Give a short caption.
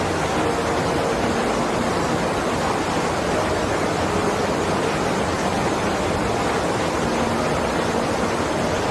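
Mountain stream rushing over rocks in small cascades: a loud, steady rush of white water.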